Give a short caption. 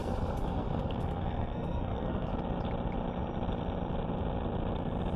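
Jetboat engine running steadily at speed, with water rushing in the wake. The pitch and loudness hold constant throughout.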